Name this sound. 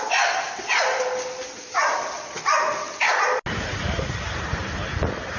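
dog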